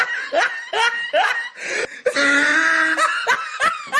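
High-pitched laughter in a run of quick rising squeals, about three a second, broken by one longer held note a little past the middle.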